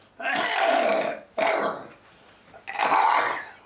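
An elderly man's hard, hoarse coughing fit: three long hacking coughs, the first and last about a second each, with a shorter one between.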